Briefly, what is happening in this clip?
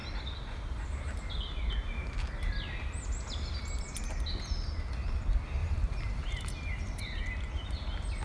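Small birds chirping and singing on and off over a steady low rumble.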